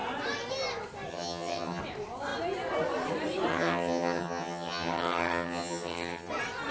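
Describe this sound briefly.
A roomful of young children chattering and calling out over one another.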